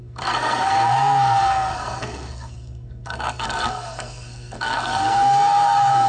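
Repaired American Flyer whistling billboard blowing its motor-driven whistle twice: a steady whistle tone with the motor winding up and running down, over an electrical hum. The first blast starts about half a second in and fades. After some scratchy noise, a second blast starts near the end. The whistle is working properly now.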